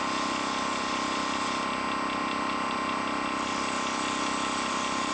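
Dinair airbrush makeup gun spraying blush in a steady hiss, over the hum of its air compressor; the hiss changes in tone for a moment near the middle.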